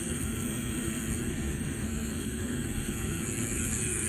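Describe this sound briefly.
Tattoo machine running with a steady, even hum as the needle works the lines into the skin.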